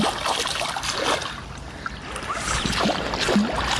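A hooked pike thrashing at the water surface as it is scooped into a landing net: a run of irregular splashes and sloshing water.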